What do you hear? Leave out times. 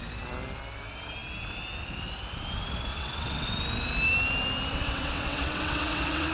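KDS Innova 550 electric RC helicopter spooling up on short 520 mm main blades.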